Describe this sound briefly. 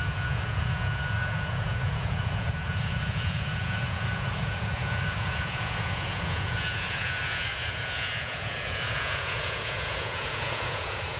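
Airplane engines at takeoff power.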